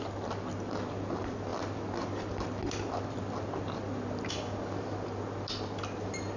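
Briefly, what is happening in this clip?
Close-miked eating sounds: chewing, biting and mouth noises from a person eating rice and curry by hand, with irregular sharp clicks scattered throughout over a steady low hum.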